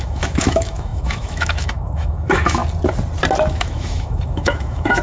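Split pieces of red oak firewood clunking as they are tossed onto a pile, about seven sharp wooden knocks, the loudest about halfway through.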